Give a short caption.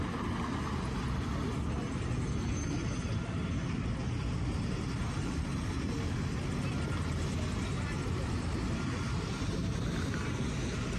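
Steady city traffic noise: cars running on wet roads, an even wash of tyre and engine sound with a low rumble throughout.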